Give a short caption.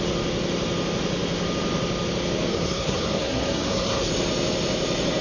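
Mori Seiki MT-2000SZ CNC turning/milling center running under power: a steady machine hum with a few constant tones while the upper milling head is jogged through its axes.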